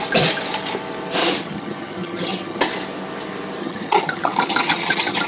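Red wine poured from a glass bottle into plastic cups: faint trickling and splashing, with a sharp click about four seconds in followed by small ticks.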